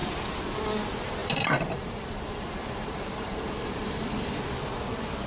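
Carniolan honeybees buzzing steadily around an opened top-bar hive, with their comb lifted out. A single sharp knock about one and a half seconds in.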